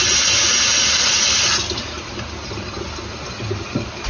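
Kitchen tap running with a steady hiss, shut off abruptly about two seconds in; a couple of light knocks follow a little later.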